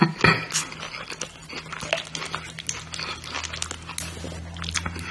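Chewing a bite of veggie egg roll close to the microphone: faint crunching and wet mouth clicks, with one sharper crunch about half a second in.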